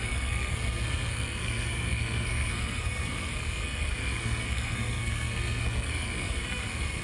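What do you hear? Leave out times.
Light aircraft's engine droning steadily in flight, heard from inside the cabin.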